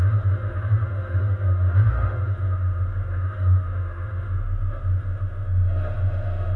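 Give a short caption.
Race car engine idling steadily in neutral, a low, slightly lumpy drone heard from inside the cabin, with a few brief knocks.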